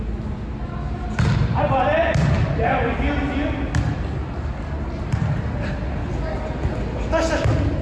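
Volleyball being hit back and forth during a rally: about six sharp hand-on-ball knocks at uneven intervals, the loudest about two seconds in, heard in a big indoor sand-court hall. Players' voices call out between the hits.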